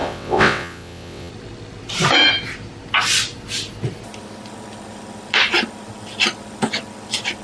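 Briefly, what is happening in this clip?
Kitchen knife cutting food on a plastic cutting board, the blade knocking against the board.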